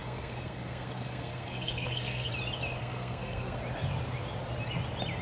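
Outdoor ambience: a steady background hiss and low hum, with faint bird chirps a little after one and a half seconds in and again near the end.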